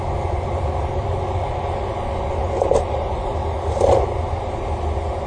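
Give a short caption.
Steady low hum and rumble.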